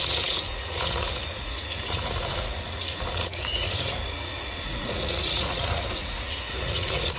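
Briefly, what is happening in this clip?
Electric hand mixer running steadily, its two wire beaters creaming butter and sugar in a stainless steel bowl, with many small clicks as the beaters knock against the bowl.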